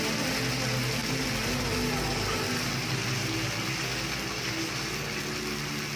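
Steady sizzling hiss of onions, dried chillies and marinated chicken frying in a cast-iron skillet over a portable butane gas burner.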